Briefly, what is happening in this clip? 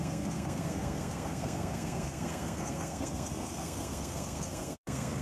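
Preet 949 combine harvester running steadily, its four-cylinder engine humming under load with the cutter and threshing gear working.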